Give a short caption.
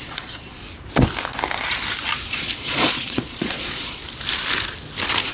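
A digging tool chopping into earth and roots to dig out a wild yam tuber.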